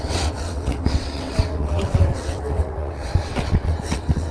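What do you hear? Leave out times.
Footsteps on a dirt field track with a low rumble of wind and handling on the phone's microphone.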